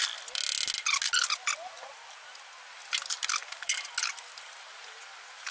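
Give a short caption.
Metal tools clicking, clinking and scraping on a French flathead V8's valve gear in short irregular clusters, as stuck valves are worked free.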